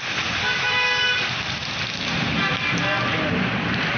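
Heavy storm rain hissing steadily, with a vehicle horn sounding once for just under a second about a second in.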